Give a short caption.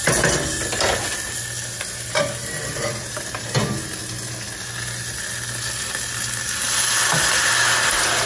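A tempering of shallots and dried red chillies sizzling in hot oil in a pan, stirred with a wooden spatula; utensils clack against the pan now and then.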